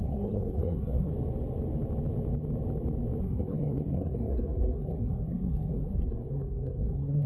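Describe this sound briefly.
Porsche 996 Turbo's twin-turbo flat-six heard from inside the cabin with road rumble, running at a steady pitch while driving along the runway.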